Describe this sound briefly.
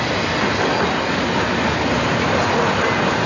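Double-stack intermodal container train rolling past at speed: a steady loud rumble of freight car wheels on the rails, with clicking over the rail joints and a few short wheel squeals.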